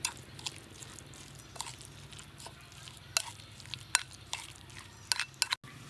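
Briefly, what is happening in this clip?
Metal spoon stirring a wet sauce in a ceramic bowl, with frequent irregular sharp clinks as it knocks against the bowl, over a steady low hum.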